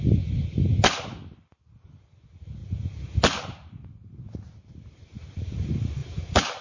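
Three .22 WMR rifle shots from a Rossi RS22M firing Speer Gold Dot rounds, each a single sharp crack: about a second in, midway, and near the end.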